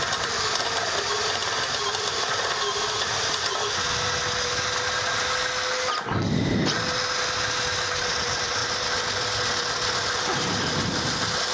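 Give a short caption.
Makita HP001G 40V cordless hammer drill running steadily under load, drilling a 7/8-inch hole into hard concrete.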